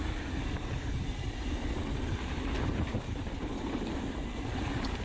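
Sonder Evol 29er mountain bike rolling fast down a hardpacked dirt trail: a steady, loud rumble of tyres on dirt and rattle from the bike, with wind buffeting the microphone and a few small knocks.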